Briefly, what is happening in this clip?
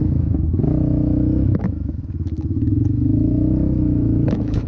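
Yamaha Raptor 700R sport ATV's single-cylinder four-stroke engine running under way, its revs rising and falling with the throttle.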